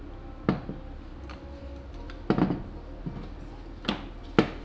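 Scattered sharp metal clicks and taps, about five in all, from a pick tool working against a BMW single VANOS unit as its sealed piston is pried out of the housing.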